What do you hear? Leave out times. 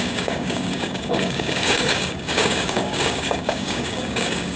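Bubble-wrap packaging crinkling and rustling as it is pulled apart by hand, with irregular small crackles and clicks.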